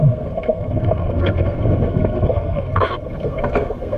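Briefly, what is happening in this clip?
Muffled underwater sound heard through a GoPro's waterproof housing: surging water and divers' regulator bubbles over a steady hum, swelling louder and fading several times, with scattered light clicks.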